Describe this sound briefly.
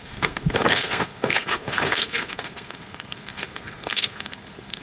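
Thick slime with foam balls being stretched, folded and pressed by hand, crackling and popping as trapped air bubbles burst, with sticky tearing as it pulls apart. The crackles come in irregular bursts a few times, with quieter squishing between.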